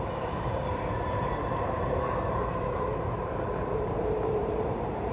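Dubai Metro electric train running along its elevated track, heard from inside the carriage: a steady rumble with a faint, even whine.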